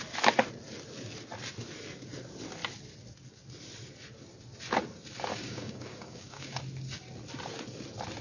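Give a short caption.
Dry, gritty charcoal-dust chunks being crushed and crumbled by hand, with a soft gritty rustle of powder falling and a few sharp crunches as chunks break.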